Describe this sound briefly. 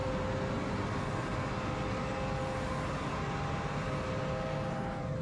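John Deere CP690 cotton picker's diesel engine running steadily as the machine drives, with a steady whine above the engine note.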